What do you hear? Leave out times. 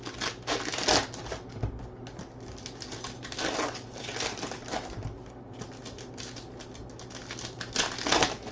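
Trading cards being thumbed through one by one in the hands.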